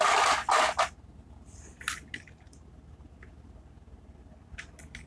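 Handling noise: about a second of rustling in several quick bursts, then a few faint light clicks and taps as a small diecast model car is handled and picked up.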